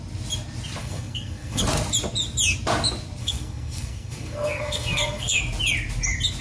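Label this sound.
green-winged saltator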